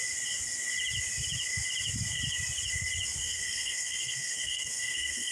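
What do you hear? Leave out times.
Insects chirping.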